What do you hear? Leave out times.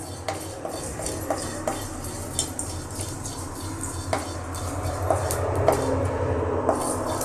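Metal spatula scraping and tapping against a dry metal kadai while cumin seeds are dry-roasted and stirred: irregular clicks and scrapes over a low steady hum.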